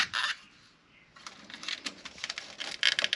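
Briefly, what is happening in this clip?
Hands working on engine parts under a car's bonnet, handling the throttle body on the intake plenum: irregular clicks and knocks of plastic and metal parts with bouts of scraping and rubbing, a few louder handling noises now and then.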